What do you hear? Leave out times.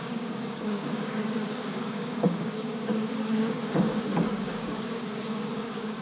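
Honey bees buzzing at a busy hive entrance: a steady hum of many wingbeats, swelling briefly louder several times as single bees pass close to the microphone.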